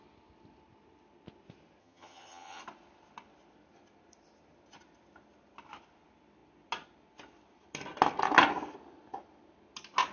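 Small items handled and set into a hard plastic desk organizer on a wooden desk: a brief rub about one and a half seconds in, scattered sharp clicks, and a burst of knocking and rattling about seven and a half seconds in, the loudest part, followed by a couple more clicks near the end.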